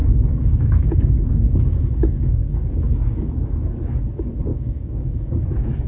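Mazda 5 driving slowly on a rough gravel road, heard from inside the cabin: a steady low rumble from the tyres and drivetrain, with scattered light ticks and rattles.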